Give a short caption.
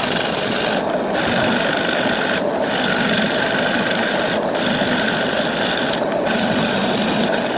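A tool scraping the edge of a large wooden disc spinning on a wood lathe.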